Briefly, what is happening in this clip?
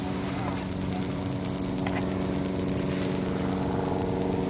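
A cricket trilling one steady, unbroken high note, with a faint steady low hum underneath and a couple of faint handling clicks.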